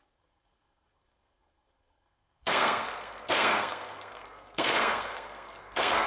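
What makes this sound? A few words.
pistol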